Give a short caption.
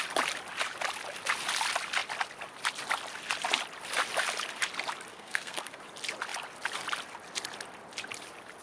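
Someone wading through shallow sea water: legs splashing and sloshing in an uneven, continuous string of strokes, with waves washing in the background.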